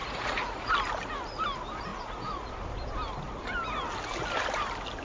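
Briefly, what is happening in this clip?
Waves washing over shore rocks.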